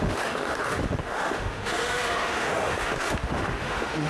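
Ice hockey skate blades scraping and carving on the ice in a backward crossover start. A few sharp pushes come in the first two seconds: the C-cut, the crossover and the outside edge kick. Then there is a steadier hiss of the blades gliding backward.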